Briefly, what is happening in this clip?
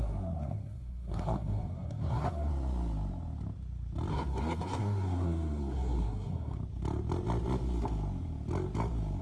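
Volkswagen Tiguan 2.0-litre turbo petrol engine revved repeatedly while standing, each rev climbing and dropping back, heard through its stock exhaust with the resonator removed and the rear mufflers reworked for a deeper sound.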